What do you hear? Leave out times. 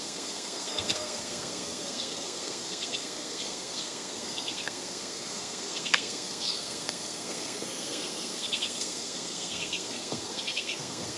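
Insects droning steadily at a high pitch.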